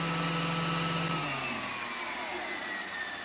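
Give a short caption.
Roban EC-135 scale RC helicopter spooled up on the ground, its motor and rotors giving a steady whine and hum.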